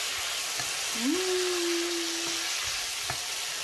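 Diced chicken, mushrooms and bell peppers sizzling in hot oil in a frying pan as a wooden spoon stirs them, with a couple of light scrapes of the spoon on the pan. A steady low tone sounds for about a second and a half, starting a little after a second in.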